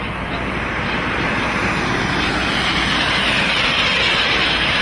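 Turbine engine of a radio-controlled model jet rushing past in a fly-by: a steady jet noise that grows louder to a peak about three and a half seconds in, then eases off slightly.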